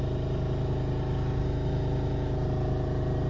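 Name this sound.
air compressor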